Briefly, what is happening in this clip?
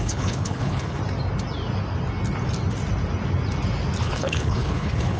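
Wind rumbling on the microphone, with a few short high chirps and faint light clicks scattered through it.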